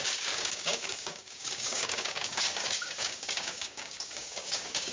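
A brown paper bag crinkling and rustling in quick, irregular scrunches as it is held open on a tiled floor and a snake is pushed into it with snake tongs.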